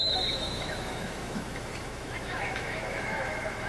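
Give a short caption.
Referee's whistle.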